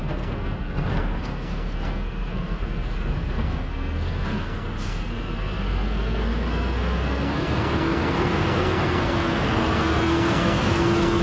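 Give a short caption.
Garbage truck's diesel engine running as the truck drives close past.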